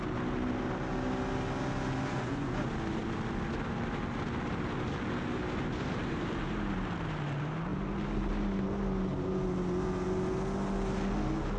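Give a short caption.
Onboard sound of a 1971 Mallock Mk11B's four-cylinder engine launching off the line and revving hard up through the gears.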